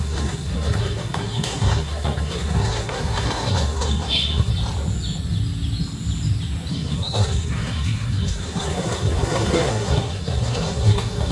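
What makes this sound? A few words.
lawn mower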